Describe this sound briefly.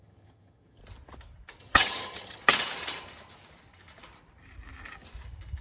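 Sharp metallic strikes from hand-tool work on a welded-wire animal fence.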